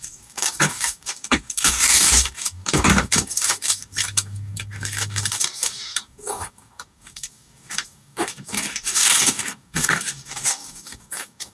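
Plastic packaging crinkling and rustling in irregular bursts, mixed with small clicks of little balance shaft seals being handled.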